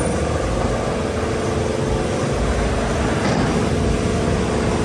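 Steady mechanical hum with a constant mid-pitched tone, and a single brief knock about three and a half seconds in.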